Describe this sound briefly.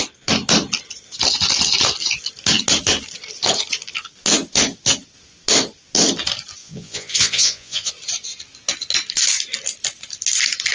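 Crinkly plastic lollipop wrapper being peeled and crumpled by hand: many sharp crackles and clicks.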